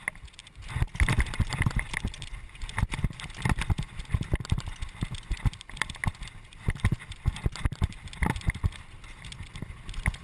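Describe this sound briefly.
Mountain bike rattling and clattering at speed over a rough dirt trail.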